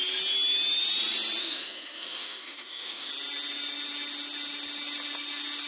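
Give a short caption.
Radio-controlled model helicopter with a Hughes 500 police scale body spooling up.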